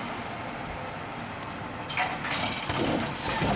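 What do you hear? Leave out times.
Automated side-loader garbage truck at work: the hydraulic arm lifting and emptying a cart, with sharp knocks and bangs as the cart is shaken and set down.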